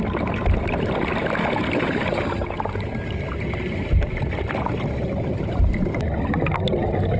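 Muffled underwater rushing and gurgling of air bubbles streaming out of a submerged, flooding car, with three dull low thumps along the way.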